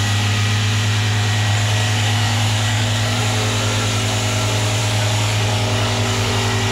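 Vibratory plate compactor running loud and steady, its small engine driving the plate, which pounds the loose, muddy road base with a rapid, even pulsing hum.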